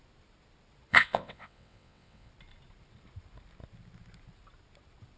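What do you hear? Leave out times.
Band-powered speargun fired underwater.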